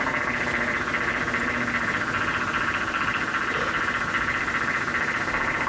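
Small electric motor of a tumbler cup turner running steadily, a fine rapid buzz as it rotates the mug.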